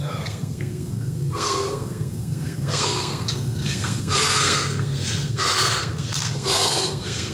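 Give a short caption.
A man's heavy, forceful breathing.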